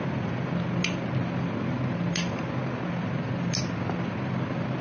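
Three sharp metallic clicks, spaced about a second and a half apart with the middle one loudest, from the metal slide parts of a 9 mm Zigana pistol being handled during disassembly, over a steady low hum.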